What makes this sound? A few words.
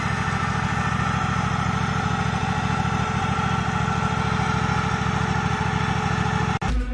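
lawn mower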